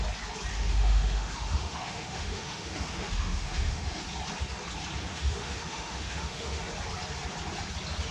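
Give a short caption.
Steady rushing noise like running water, with a low rumble swelling up a few times.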